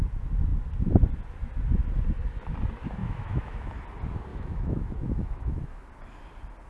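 Irregular low rumble of wind buffeting and handling noise on a handheld action camera's built-in microphone while the camera is swung around, with a few dull knocks.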